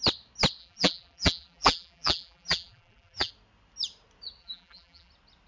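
Baby Japanese bantam chick peeping loudly, about ten sharp peeps falling in pitch at roughly two to three a second, then softer, quicker chirps after about four seconds.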